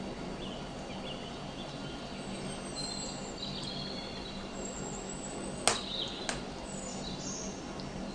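Steady low background hum with faint bird chirps. Two sharp clicks, one about five and a half seconds in and a smaller one near the end, from a metal spoon tapping a clear plastic dessert cup as chopped peaches are spooned in.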